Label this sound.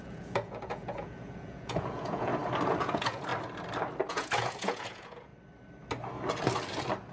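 ice dispenser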